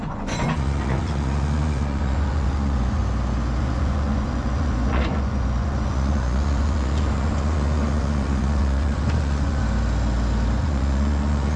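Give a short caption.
Heavy diesel engines of a Cat D7 bulldozer and a tracked excavator running hard under load.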